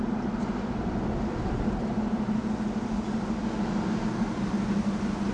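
Steady drone of a car driving along a city street, heard from inside the cabin: engine and road noise with a constant low hum.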